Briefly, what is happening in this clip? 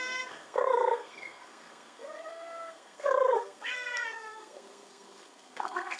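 Domestic cats meowing over and over, about ten meows in quick succession.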